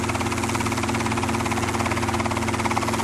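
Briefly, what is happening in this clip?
Robinson R22 helicopter hovering low, heard from outside: the main rotor and four-cylinder Lycoming piston engine run steadily throughout.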